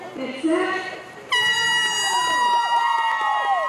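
Air horn sounding the start of a footrace: a sudden, steady blast that begins about one and a half seconds in and holds on, after a voice calling out.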